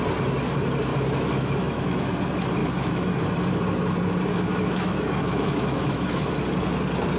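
Steady low drone of the boat's twin Perkins diesel engines idling, heard from inside the cabin, with a few faint clicks.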